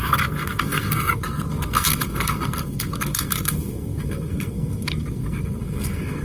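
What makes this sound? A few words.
model parts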